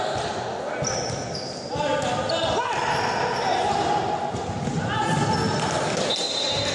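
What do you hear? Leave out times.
Basketball game sounds in a reverberant gym: a ball bouncing on a hardwood court while players call out.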